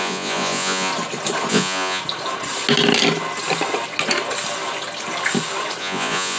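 A colored pencil set down on a wooden tabletop, a short clatter about two and a half seconds in, over a steady background hiss. A few light taps from fingers and paper on the table before and after.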